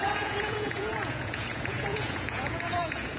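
Players running on an indoor basketball court: a quick run of footsteps on the hardwood floor, with voices calling out and the chatter of onlookers in the hall.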